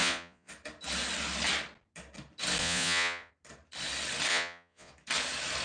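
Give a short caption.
Cordless drill/driver running the cover bolts of a bolt-together torque converter down into the aluminum cover threads, one bolt after another.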